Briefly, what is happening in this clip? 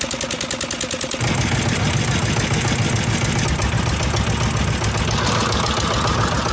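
Boat engine running with a fast, even pulse.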